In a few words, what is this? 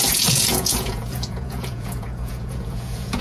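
kitchen faucet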